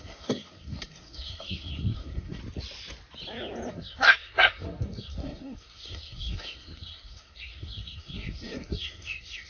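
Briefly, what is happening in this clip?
Seven-week-old micro mini sheepadoodle puppies giving a few short yips and barks.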